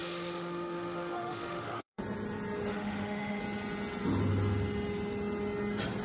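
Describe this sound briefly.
Hydraulic metal powder briquetting press running: the steady hum of its hydraulic power unit.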